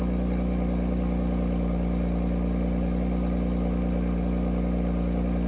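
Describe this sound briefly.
Genesis G70's twin-turbo 3.3-litre V6 idling steadily through an Ark Performance cat-back exhaust after a cold start, with a deep, even exhaust note.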